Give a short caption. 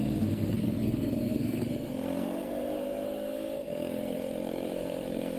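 Ducati V-twin motorcycle engine heard on board at track speed, over wind rush: the revs climb hard through the gears and fall back several times as the throttle closes for corners and the gears are shifted.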